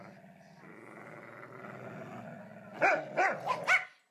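Dogs play-growling steadily as they tug on a rope toy, then four quick, loud barks about three seconds in.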